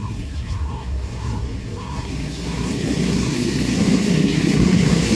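A short rising-and-falling chirp call repeats about every two-thirds of a second and stops a little past halfway. Under it a low rumble grows steadily louder through the second half.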